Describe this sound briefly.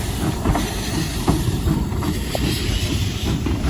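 GWR No. 1340 Trojan, a 0-4-0 saddle-tank steam locomotive, working wagons up a steep gradient. It grows louder as it approaches, with loud steam hissing as it passes.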